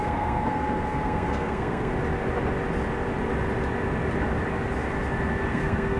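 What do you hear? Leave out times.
Kintetsu 2610-series electric motor car running under way: a steady rumble of wheels on rail with a few held whine tones from the drive.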